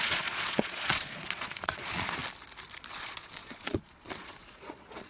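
Bubble wrap crinkling as a wrapped bundle is handled and lifted out of a cardboard box by gloved hands: dense and loudest for the first half, then sparser, quieter crackles and a few small clicks.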